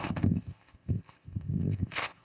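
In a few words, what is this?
packing tape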